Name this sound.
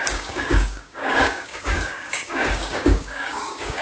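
breathing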